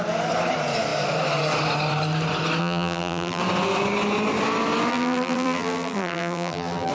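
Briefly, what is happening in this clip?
Honda Civic hatchback's four-cylinder engine revving hard through the gears, its pitch climbing and dropping back again and again as it accelerates and brakes around the course, with tyres squealing at times in the turns.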